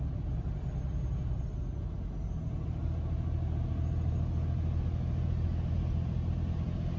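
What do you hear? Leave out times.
Freightliner Cascadia semi-truck cruising, heard from inside the cab: a steady engine drone with tyre and road noise.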